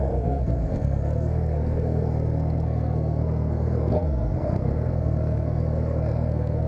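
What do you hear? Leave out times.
Motorcycle engine and exhaust idling steadily at a stop.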